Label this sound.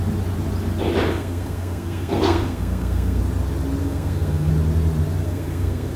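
breathing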